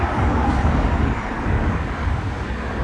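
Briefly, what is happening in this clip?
City street ambience: a steady rumble of road traffic.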